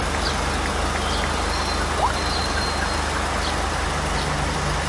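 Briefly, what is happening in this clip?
Steady outdoor background noise with a low rumble, and faint short chirps scattered through it.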